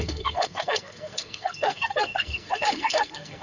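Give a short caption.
Teetar (francolin) giving many short, soft falling chirps one after another.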